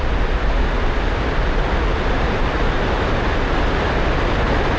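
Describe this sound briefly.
Steady outdoor rushing noise with a low rumble, with no separate events in it. It is typical of wind and distant water on an open shore.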